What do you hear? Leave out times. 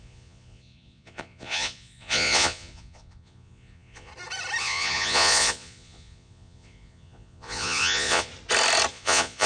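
Cordless drill driving screws into pine 2x8 boards to join the corners of a raised-bed frame. It runs in a series of bursts.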